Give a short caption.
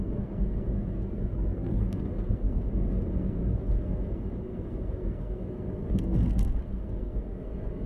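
Car driving at a steady speed, heard from inside: a steady low rumble of tyre and road noise with a faint engine drone. A few brief clicks break through.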